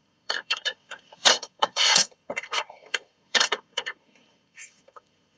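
Paper trimmer being worked as paper is lined up for a cut: a quick run of light plastic clicks and taps, with two louder snaps about a second in.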